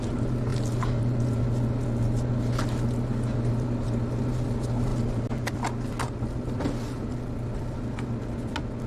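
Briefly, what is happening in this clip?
Steady low hum of kitchen machinery, with scattered sharp clicks and taps of a knife and gloved hands working raw beef tenderloin on a plastic cutting board.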